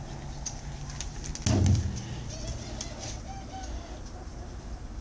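A single loud thump about one and a half seconds in, dying away within half a second, over quiet outdoor background.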